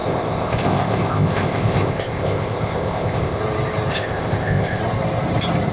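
A steady low mechanical drone with a faint steady hum above it, and a sharp click shortly before the end.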